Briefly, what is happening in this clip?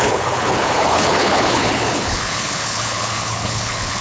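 SA108 diesel railcar passing close by.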